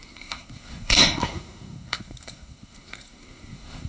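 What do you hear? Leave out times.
Hand hammer striking a slot punch driven into hot flat steel bar on an anvil.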